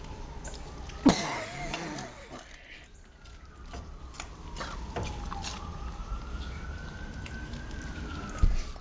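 A siren wailing, its pitch sliding slowly down and up again over several seconds. Two sharp knocks or crunches stand out, one about a second in and one near the end.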